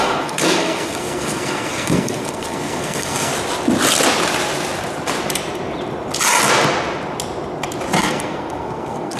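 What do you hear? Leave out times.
A cardboard parcel being opened and unpacked by hand: irregular rustling, scraping and tearing of cardboard and packing material, with occasional knocks and thumps as contents are handled.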